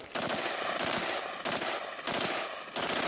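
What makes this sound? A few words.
rifle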